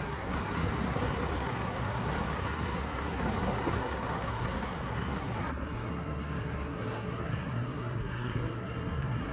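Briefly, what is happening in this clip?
An engine running steadily with a low, even drone, its tone shifting a couple of times.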